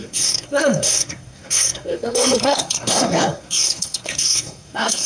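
Mechanical work sounds from metal parts and hand tools: several short squeaks that rise and fall in pitch, with clicks and scrapes between them.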